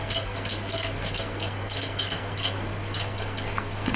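Screw being driven in with a hand screwdriver: a run of sharp ticks, about three a second, that stops about three and a half seconds in, followed by a single duller knock near the end.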